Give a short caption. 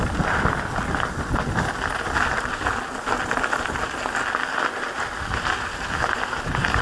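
Mountain bike rolling down rocky singletrack: tyres crunching over gravel and loose rock, with frequent small rattles and knocks of the bike and handlebar camera mount. The sound is muffled, as through a cased action-camera microphone.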